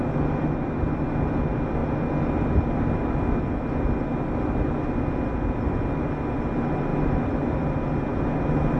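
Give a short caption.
Mitsubishi Fuso PDG-AA273KAN (Aero Star) city bus running between stops, heard inside the cabin: a steady diesel engine drone over road noise.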